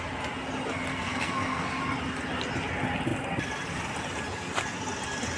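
A vehicle engine running steadily with a constant low hum, amid outdoor street noise and a few faint clicks.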